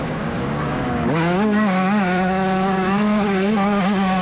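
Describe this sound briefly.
Yamaha YZ125's single-cylinder two-stroke engine ridden hard, revving up and shifting, its pitch climbing and dropping again and again, with sudden throttle cuts a few times.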